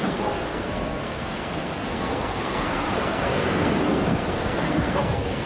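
Broken ocean waves washing through the shallows, a steady rush of churning foam, with wind buffeting the microphone.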